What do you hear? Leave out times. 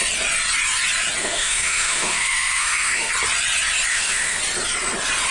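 Bissell SteamShot handheld steam cleaner blowing a jet of steam from its nozzle.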